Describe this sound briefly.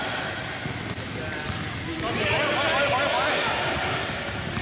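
Basketball dribbled on a hardwood gym floor during live play, with sneakers squeaking and players calling out to one another, all echoing in a large hall.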